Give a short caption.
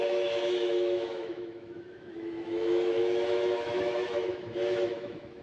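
Steam locomotive whistle sounding a chord of several tones at once.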